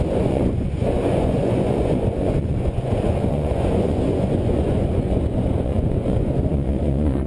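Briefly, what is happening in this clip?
Loud, steady low rumble of wind blowing over the microphone while flying under a speed wing in strong wind, with a few brief dips.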